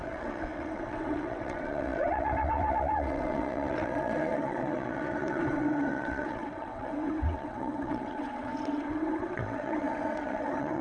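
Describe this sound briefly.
Underwater sound of a swimming pool picked up by a submerged camera during underwater rugby play: a warbling, wavering hum with scattered knocks and bubbling.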